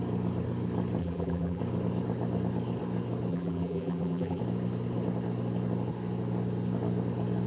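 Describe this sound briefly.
A vacuum tube Tesla coil, a hard-driven Hartley valve oscillator feeding a resonator coil, throwing a flame-like arc from the top of its coil.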